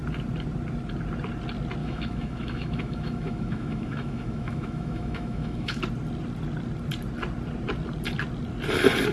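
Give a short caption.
A person eating cold noodles (bibim naengmyeon).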